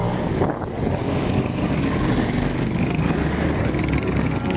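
Small motorcycle engine running at road speed, its pitch rising in the first second, with wind buffeting the microphone.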